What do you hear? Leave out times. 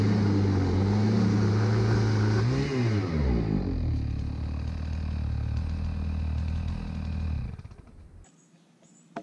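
Two-stroke chainsaw on an Alaskan chainsaw mill running at full throttle as it rips lengthwise through an ash log.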